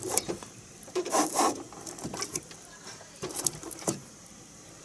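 Metal key being pushed and worked into the keyway of a clear acrylic practice padlock packed with chewing gum: scattered clicks and scrapes from key, lock and fingers, busiest about one and a half seconds in, with a few sharp clicks near the end.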